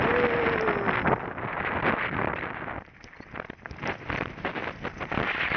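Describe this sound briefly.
Downhill mountain bike ridden fast on a dirt trail, heard from a helmet camera: a loud rush of wind on the microphone and tyres on loose dirt.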